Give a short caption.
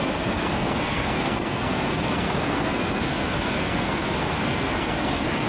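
Steady rush of a waterfall, an even wash of falling water.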